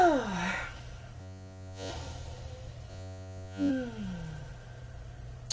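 A woman's long voiced sighs, two of them, each sliding down in pitch: one at the start and one about four seconds in, with a breath drawn in between. A single small click comes near the end.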